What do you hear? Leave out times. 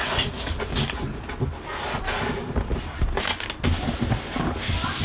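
A sheet of printed paper being folded and creased by hand: irregular rustling and crinkling, with many sharp taps and clicks as fingers press the folds against the tabletop.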